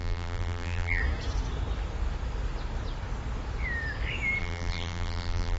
Stadtpark, Graz, Österreich - Startpark Graz Pont Morning
Stadtpark in Graz, close to the Glacisstraße (B67)
morning recording, water supply system of pont, no people, far street noise, birds, ducks, doves